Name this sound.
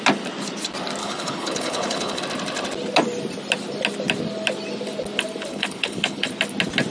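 griddle sizzle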